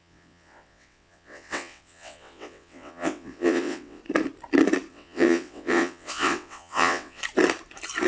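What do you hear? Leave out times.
Hard ice blocks coated in matcha powder being bitten and chewed.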